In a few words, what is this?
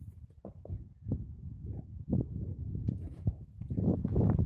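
footsteps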